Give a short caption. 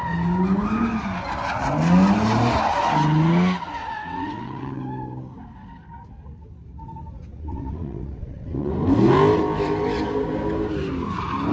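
A car engine revving hard again and again while its tyres squeal and skid as it spins donuts in tyre smoke.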